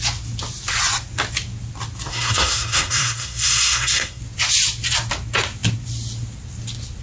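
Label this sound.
paper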